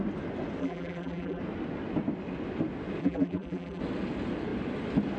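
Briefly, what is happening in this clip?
Class 08 diesel shunter's English Electric six-cylinder engine running steadily as the locomotive draws a Class 52 Western diesel past at slow shunting speed.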